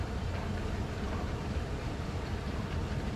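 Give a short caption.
Steady low mechanical rumble of a moving escalator in an underground MRT station, with faint scattered clicks.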